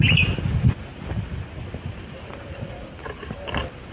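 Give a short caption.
Dry undergrowth rustling and crackling with soft thumps and scattered clicks, as someone pushes through brush on a bank while handling a bucket.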